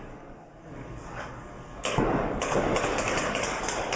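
Paintball markers firing, a few scattered shots at first, then a sharp crack about one and a half seconds in starts a fast string of pops, about six or seven a second.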